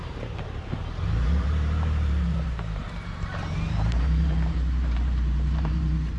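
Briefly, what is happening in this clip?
Ford F-150 Raptor pickup's engine running at low speed as it crawls down a rocky trail.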